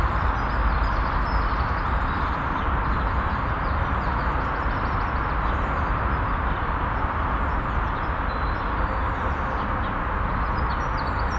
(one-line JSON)
{"title": "langenfeld, gladbacher hof, autobahnidylle", "description": "das rauschen der naheliegenden autobahn\nein pferd auf der kleinen umzäunten bauernhofkoppel, vögel im bebüsch, mittags\nsoundmap nrw/ sound in public spaces - social ambiences - in & outdoor nearfield recordings", "latitude": "51.11", "longitude": "6.98", "altitude": "73", "timezone": "GMT+1"}